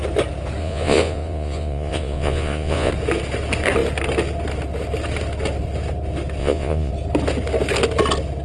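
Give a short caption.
Plastic garbage bags rustling and crinkling as they are pulled open and rummaged through in a steel dumpster, with irregular sharp knocks of the things inside being handled.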